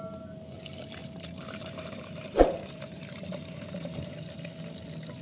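Liquid pouring in a thin steady stream from a plastic bottle into a plastic jug. A single sharp knock about two and a half seconds in.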